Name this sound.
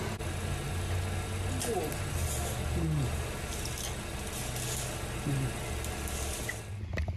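car engine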